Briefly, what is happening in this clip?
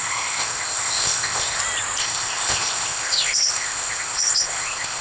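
Forest ambience: insects keep up a steady high-pitched drone.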